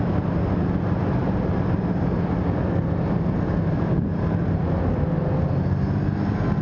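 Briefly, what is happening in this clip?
Snowmobile engine running steadily while the sled is under way, its note rising and falling a little in pitch with the throttle.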